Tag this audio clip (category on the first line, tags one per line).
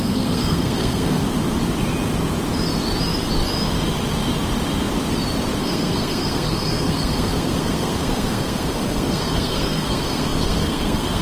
Soundscapes > Nature
alice-holt-forest
data-to-sound
modified-soundscape
natural-soundscape
raspberry-pi
soundscape